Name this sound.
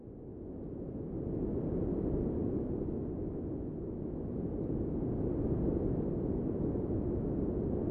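rumble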